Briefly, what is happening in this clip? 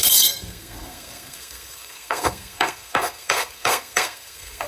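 A utensil stirring mushrooms as they sweat in a frying pan, knocking sharply against the pan again and again.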